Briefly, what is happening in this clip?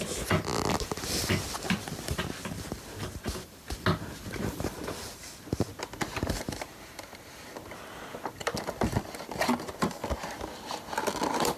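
Hands opening a cardboard model-aircraft box: the cardboard flaps scrape and rustle and the packaging crinkles, with irregular clicks and taps.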